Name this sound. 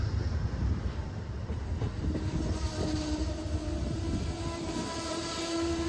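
passenger train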